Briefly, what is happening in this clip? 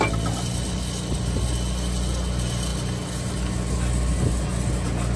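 Wood splitter engine running steadily, with scattered sharp knocks of wood.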